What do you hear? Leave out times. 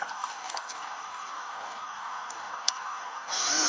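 Water splashing and rushing against the hull of a Mini40 RC hydrofoil trimaran under way, full of small sharp splashes.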